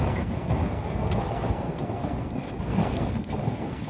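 Wind buffeting the microphone on a small boat at sea: a steady low rushing noise with the sea washing under it, and a few light clicks.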